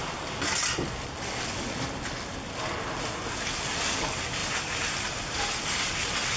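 Plastic wrap rustling and a table knife scraping as soft butter dough is spread over pastry dough on a silicone mat, with a brief louder rustle about half a second in and another near the end.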